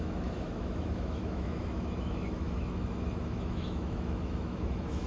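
Steady low machinery drone holding one pitch, with a faint hiss joining near the end.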